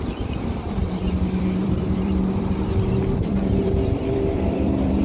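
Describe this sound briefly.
Small portable generator running steadily.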